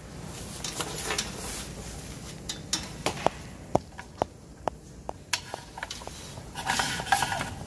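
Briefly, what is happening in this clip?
Gloved hands handling a CCTV cable connector and a plastic waterproof junction box.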